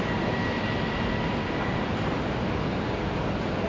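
Steady rumble of city street traffic, with a faint high whine through the first half.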